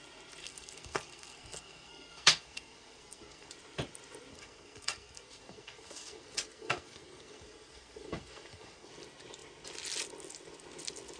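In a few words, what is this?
water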